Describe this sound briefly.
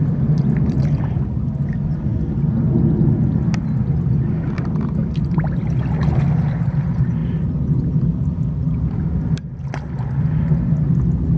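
Seawater washing and trickling around shoreline rocks.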